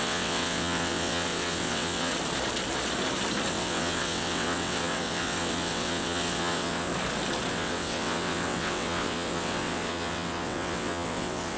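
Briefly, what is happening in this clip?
Heavy rain falling steadily on a flooded street and an awning, with runoff pouring off the awning's edge.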